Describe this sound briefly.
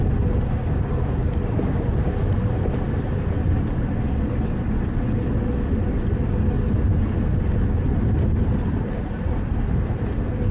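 Low rumble of wind on the microphone and bicycle tyres rolling on asphalt during a ride.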